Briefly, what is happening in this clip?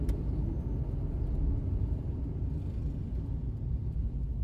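Steady low engine and tyre rumble of a car driving in slow traffic, heard from inside the cabin.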